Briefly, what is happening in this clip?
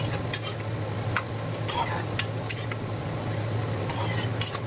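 Metal spatula stirring and scraping sliced ridge gourd and egg around a nonstick frying pan, with frequent sharp clicks against the pan over a sizzle and a steady low hum.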